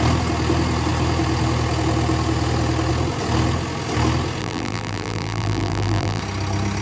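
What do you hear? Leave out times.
Tractor engine running at a steady, knocking idle.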